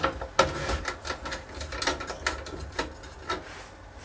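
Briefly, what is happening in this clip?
Hands working the sheet-metal drive cage and backplate assembly of a QNAP TS-451+ NAS: irregular small metal clicks and taps.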